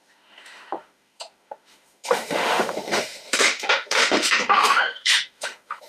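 A couple of faint clicks, then a run of rustling, clattering handling noises in short uneven bursts, like parts and hoses being moved about in a tight engine bay.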